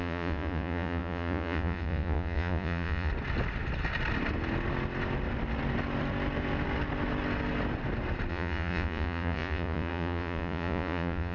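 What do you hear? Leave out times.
Arctic Cat Wildcat side-by-side's engine running under load on a rough gravel trail, its pitch rising several times as the throttle is opened, over a steady rumble of wind and the rough ride.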